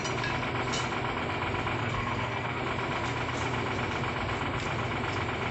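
A steady mechanical background hum, with a few faint clicks from chewing raw leafy greens near the start and about four and a half seconds in.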